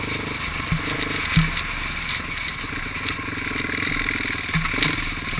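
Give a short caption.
ATV engine running as the machine is ridden over a rough, rocky dirt trail, its revs rising and falling.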